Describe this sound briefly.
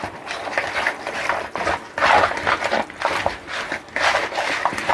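Hands mixing raw chicken pieces in a spice and mustard-oil marinade in a plastic bowl, in a run of irregular wet rubbing noises and small clicks.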